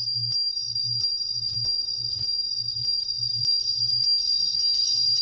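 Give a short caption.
Flatbed scanner running, its sound re-recorded through PC speakers into a microphone.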